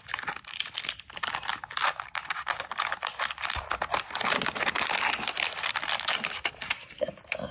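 Wax paper wrapper of a 1989 Topps baseball card pack crackling and crinkling as it is peeled open and unfolded, a dense run of sharp crackles that thins out near the end.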